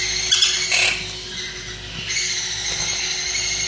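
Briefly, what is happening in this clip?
Sun conures screeching, with loud, harsh calls repeated in quick runs.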